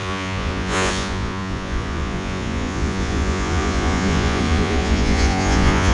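Red articulated city tram running past close by on street rails: a steady low rumble with wheel and rail noise, growing louder near the end as the cars go by. A short hiss comes about half a second in.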